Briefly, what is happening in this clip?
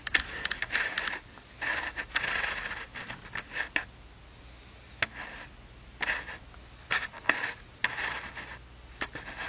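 Scratchy rustling and scraping from a hand stroking and scratching a dog's fur.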